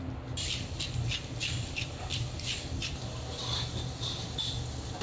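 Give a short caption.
Restaurant kitchen at work: a steady low hum of equipment or ventilation.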